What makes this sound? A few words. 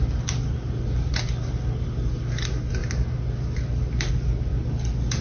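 hair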